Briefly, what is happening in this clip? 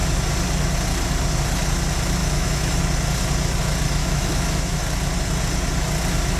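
Diesel railcar engine idling steadily, heard from inside the driver's cab with a constant low hum.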